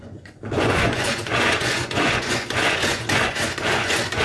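Tupperware Extra Chef pull-cord chopper being worked, chopping shallots. From about a second in, the cord is pulled about twice a second, and each pull spins the blades with a rasping whir.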